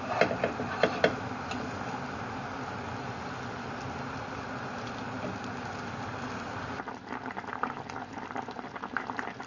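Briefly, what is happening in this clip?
Spicy fish curry boiling in a clay pot, a steady bubbling.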